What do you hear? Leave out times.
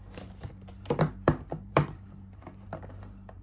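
Paper-and-cardboard packaging of an Apple Pencil being opened by hand.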